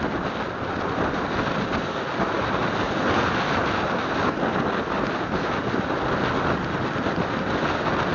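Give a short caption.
Steady wind rush over the microphone mixed with the running engine and road noise of a Hero motorcycle cruising at speed.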